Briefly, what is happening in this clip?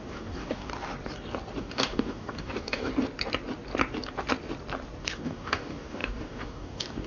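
Close-miked eating of a shell-shaped macaron topped with yogurt cream and crunchy fruit-ring cereal: bites and chewing with many small, irregular crunches and crackles.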